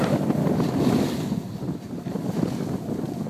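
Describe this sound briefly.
Wind rushing over the microphone with a snowboard sliding and scraping across packed snow while riding downhill.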